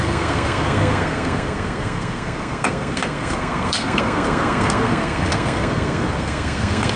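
A steady low vehicle rumble in the background, with about five sharp metal clicks as the stainless exhaust header pipe is worked into place under the scooter, the loudest about two and a half seconds in.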